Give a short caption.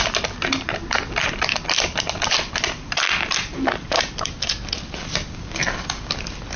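A plastic bowl scraper spreading a light egg-white sponge batter over parchment paper.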